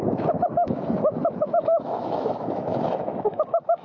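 Plastic sled sliding fast over icy snow with a steady scraping rush, which thins out about three and a half seconds in as the sled slows. Over it, a person gives runs of short rhythmic cries, four in quick succession and then five more near the end.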